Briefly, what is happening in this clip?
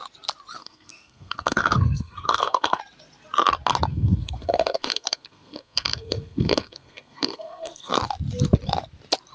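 Close-miked chewing of a dry, brittle clay bar.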